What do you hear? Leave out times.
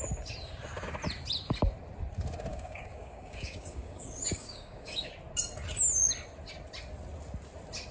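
A flock of starlings and crows calling: scattered squawks and chirps with high whistles that slide down in pitch, and now and then wings flapping.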